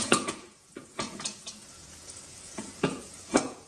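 Silicone spatula scraping and pressing an orange mixture through a fine metal mesh sieve over a pot, in irregular scraping strokes: a quick cluster at the start, a few more about a second in, and two near the end.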